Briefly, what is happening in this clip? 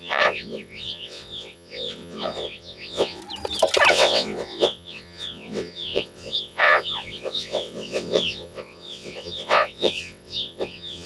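Young francolin chicks calling with many short, high peeps and some lower calls, with scattered sharp clicks and scuffs as they peck and scratch in loose soil.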